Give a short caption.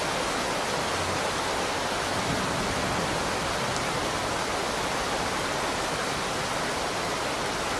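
Heavy rain falling in a steady, unbroken hiss.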